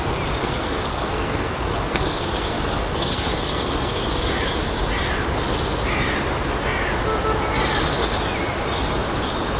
Odenwald Buzzards, 2nd March 09
Lautertal, Germany